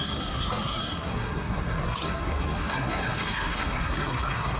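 Street traffic: vehicle engines running steadily with a low rumble, a thin high tone sounding through about the first second, and a few short clicks later on.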